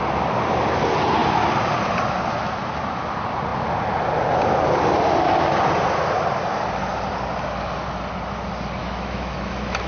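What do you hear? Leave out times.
Highway traffic: semi trucks and cars going by, their engine and tyre noise swelling and fading.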